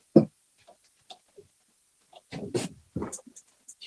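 Movement sounds of a person exercising barefoot on a floor mat: a sharp thump about a third of a second in, then two short bouts of scuffing and rustling a little past halfway.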